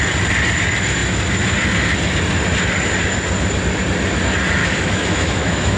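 A freight train of black tank cars rolling past close by: a steady rumble of steel wheels on the rails, with a faint steady high whine above it.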